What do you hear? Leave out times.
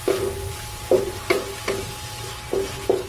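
Food sizzling in a frying pan while a utensil stirs it.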